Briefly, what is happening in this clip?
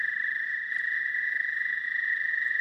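A chorus of toads trilling: several long, steady trills overlap at slightly different pitches, one dropping out and another taking over now and then. Males call like this in spring to draw females to the breeding water.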